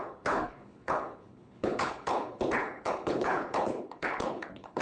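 A small group of people clapping: a few slow, separate claps at first, then picking up speed into faster, overlapping applause from about two seconds in.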